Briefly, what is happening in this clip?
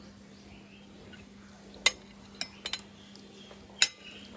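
Metal spoon clinking against a ceramic plate as it cuts through soft steamed rice cake.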